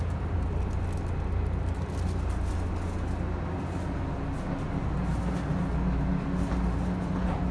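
Diesel railcar engine running with a steady low drone, heard from inside the passenger cabin, with faint scattered clicks.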